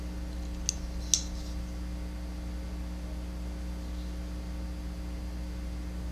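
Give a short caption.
Steady low hum with faint handling clicks from a Buck Vantage Avid liner-lock folding knife being turned and closed in the hand.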